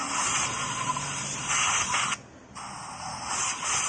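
Compressed-air blow gun hissing through a thin nozzle pushed into a motorcycle's spark plug hole. It comes in two long blasts, with a short break about two seconds in, blowing metal shavings out of the freshly re-tapped plug thread.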